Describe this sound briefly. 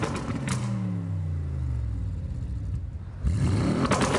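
Audi RS6 C7's twin-turbo V8, tuned to about 715 hp, with catless downpipes on the stock exhaust, revving from stationary.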